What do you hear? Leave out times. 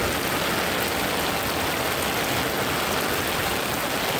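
Heavy rain falling steadily on a wet street and on an umbrella held overhead: a dense, even hiss that does not let up.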